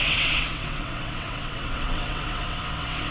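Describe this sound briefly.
ATV engine running as the quad is ridden along a rough dirt trail, its note stepping up and down with the throttle.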